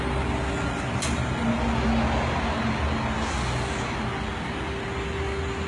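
A large vehicle's engine idling: a steady low rumble with a steady hum over it, and a single sharp click about a second in.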